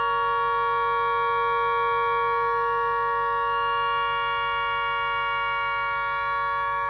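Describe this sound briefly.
3D-printed model of a Gents 1474 dual-tone tangent air-raid siren, its two rotors held at full speed to sound one long, unbroken two-note chord: the steady all-clear signal.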